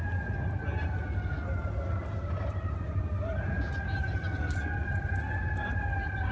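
A distant siren wailing: one long tone that slowly falls in pitch and rises briefly about halfway through. It sounds over a steady low rumble.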